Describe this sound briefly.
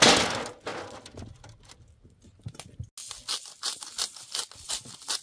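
Food-preparation handling noise: scattered clicks and knocks.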